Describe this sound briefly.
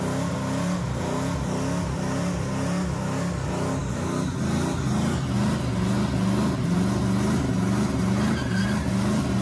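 Mid-1950s Chevrolet pickup's engine held at high revs during a burnout, the tyres spinning in place.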